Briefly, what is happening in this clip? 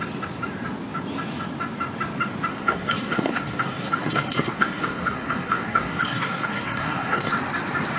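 Animal calls.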